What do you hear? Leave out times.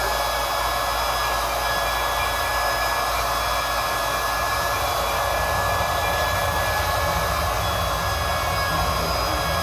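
Small battery-powered handheld air pump clicked on.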